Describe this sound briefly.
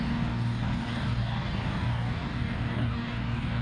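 John Deere combine harvester's diesel engine and machinery running steadily: a loud, continuous low drone over a haze of mechanical noise.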